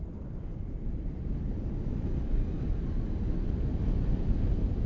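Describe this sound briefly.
Wind buffeting the microphone of a camera carried in flight under a tandem paraglider.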